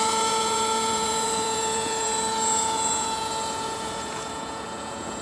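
Electric motor and propeller of a Beta 1400 RC motor glider, a steady whine that fades as the plane flies away just after its hand launch.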